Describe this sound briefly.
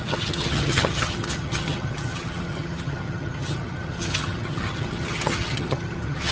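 Soft rustling and small scuffs of a cleaning cloth being handled in rubber-gloved hands, with scattered light ticks over a faint steady hum.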